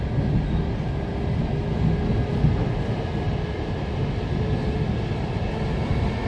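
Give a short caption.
Steady rumble of an ET2M electric multiple unit's passenger car in motion, heard from inside the saloon, with a faint steady whine underneath.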